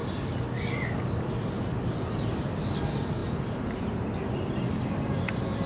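Terns on the wires giving scattered short calls over a steady low rumble of traffic, with one sharp click near the end.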